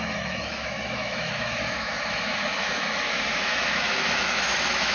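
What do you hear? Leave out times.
Loaded sugarcane trucks' diesel engines and tyres passing close by.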